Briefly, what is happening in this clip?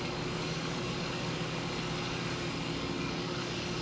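Large circular sawmill blade cutting an opening slab off a white pine log as the carriage feeds it through, over the steady, loud running of the mill.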